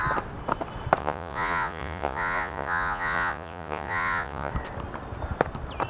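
A crow cawing about five times in quick succession, harsh repeated caws, over the clicks of footsteps walking along a path.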